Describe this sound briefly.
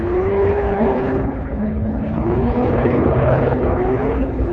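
Two LS V8 drift cars sliding in tandem, their engines revving up and falling back over and over as the drivers work the throttle through the drift.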